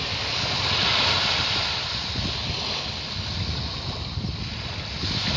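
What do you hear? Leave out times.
Small waves of a calm sea lapping and washing onto a sandy beach.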